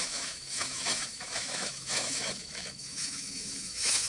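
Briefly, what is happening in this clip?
Lemongrass stalks and dry grass rustling and crackling as they are handled and pulled, with a string of short, irregular tearing and crinkling noises.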